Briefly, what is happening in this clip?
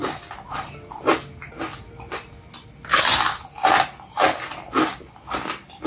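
Close-up crunching and chewing of rempeyek (crisp peanut crackers), a fast string of sharp bites and crunches.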